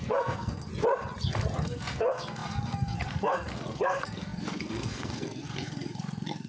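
A dog barking repeatedly, a short sharp bark every half second to second, stopping about four seconds in. A steady low drone runs underneath and is left on its own near the end.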